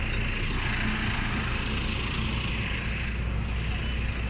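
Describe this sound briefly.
Double-decker bus idling with a steady low engine rumble under an even hiss of rain on the wet road.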